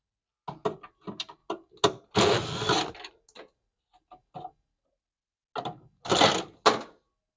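Cordless drill-driver running in two short bursts to back out the screws of a washing machine's plastic motor guard, about two and a half seconds in and again near six and a half seconds, amid clicks and knocks of the tool against the plastic cover.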